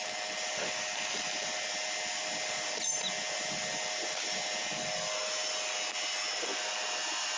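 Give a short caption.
Steady, loud whir of an electric motor-driven machine running with a constant hum.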